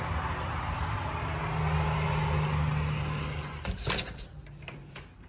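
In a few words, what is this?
door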